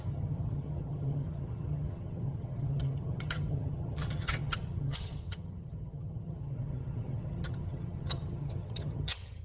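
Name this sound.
pistol handling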